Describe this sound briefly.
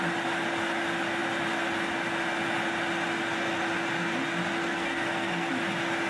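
Shop vacuum running steadily, sucking wood chips off a freshly CNC-routed plywood tray.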